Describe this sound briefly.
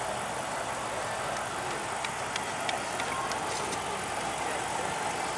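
A car engine idling steadily in the background among outdoor car-show noise.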